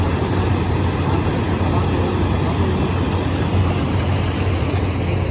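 Steady low rush of a fast-flowing river, an even rumble with no breaks.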